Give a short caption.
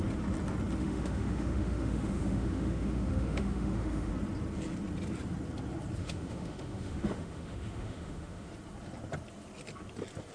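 A car driving along a road: steady engine and tyre rumble.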